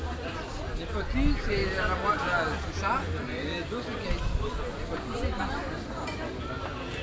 On the weekly village market. The sound of visitors passing by, plastic shopping bags and different market stalls.
international village scapes and topographic field recordings